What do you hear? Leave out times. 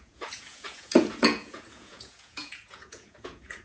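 Two people eating a soupy stew at a table: slurping and chewing, with many light clicks of chopsticks and spoons against bowls.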